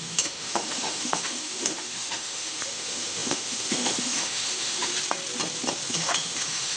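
Chopped onions sizzling in hot oil in a wok while being stirred with a spatula. Steady frying hiss, with frequent irregular clicks and scrapes where the spatula strikes the pan.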